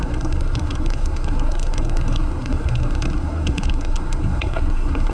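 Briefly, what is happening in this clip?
Car cabin noise heard from a dashcam as the car drives slowly: a steady low rumble of tyres and engine, with scattered sharp clicks and rattles.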